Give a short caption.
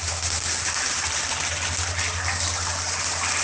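Thick coconut-milk prawn curry simmering in a frying pan: a steady crackling sizzle.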